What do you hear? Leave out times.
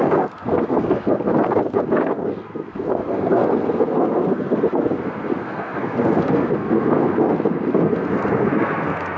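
Twin CFM56 jet engines of a Boeing 737-700 BBJ running at high power as it rolls down the runway: a loud, steady rush of jet noise.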